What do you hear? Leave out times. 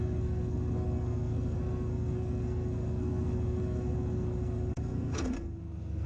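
Tow truck engine running steadily at raised revs, with a steady whine over the drone.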